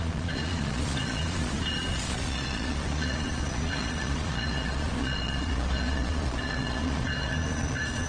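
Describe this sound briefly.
Two freight trains passing at close range: a steady rumble of diesel locomotives and wheels on the rails.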